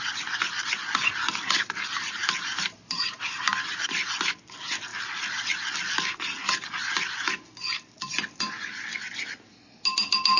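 Metal fork beating a thick flour batter in a ceramic bowl: a fast, wet scraping with clicks of the tines against the bowl, pausing briefly now and then. Near the end, a short ringing clink of the fork on the bowl.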